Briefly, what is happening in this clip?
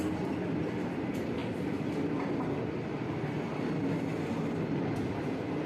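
Steady low rumble of room background noise, with a few faint clicks.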